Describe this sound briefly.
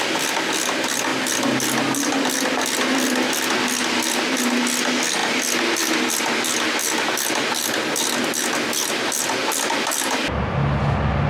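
Socket ratchet wrench clicking as a motorcycle shock's mounting bolt is tightened.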